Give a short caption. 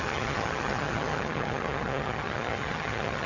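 Rough ocean surf breaking and washing up the beach, a steady wash of noise, with some low wind rumble on the microphone.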